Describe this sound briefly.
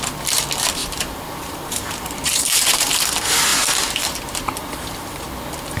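Trading card pack wrappers being torn open and crinkled, with the cards handled in between.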